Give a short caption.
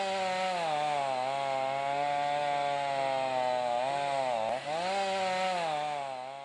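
Gas chainsaw revving up and down as it cuts trees.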